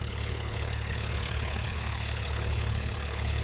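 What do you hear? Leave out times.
Swaraj 963 FE tractor's three-cylinder diesel engine running steadily under load while pulling a disc harrow through the soil.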